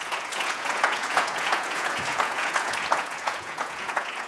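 Audience applauding: many people clapping at once, starting suddenly.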